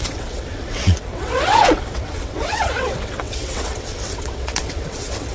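A zipper being pulled in two strokes, each rising then falling in pitch as the pull speeds up and slows, with a sharp click just before. Scattered small clicks and rustles follow as the tent is taken down.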